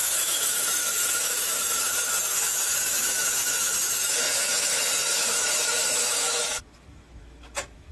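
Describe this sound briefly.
Restored electric circular saw cutting through a wooden board with a loud, high ripping whine.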